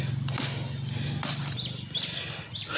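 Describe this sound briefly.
A steady high-pitched insect drone.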